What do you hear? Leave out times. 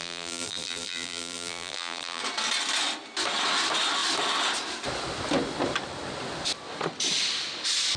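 Red-hot forged steel bow shackles plunged into a quench tank.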